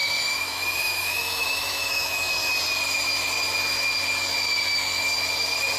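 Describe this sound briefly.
Handheld electric polishers with round buffing pads whining steadily as they buff a freshly laid oxide floor to a shine. The high motor whine wavers slightly in pitch as the tools are pressed and moved over the floor.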